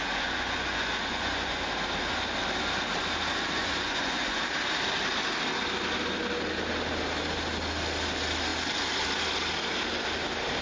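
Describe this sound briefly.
Two coupled Class 150 Sprinter diesel multiple units pulling out, their underfloor diesel engines running hard under power with a steady low rumble.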